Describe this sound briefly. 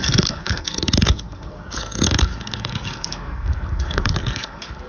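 A knife cutting and splitting a small piece of wood.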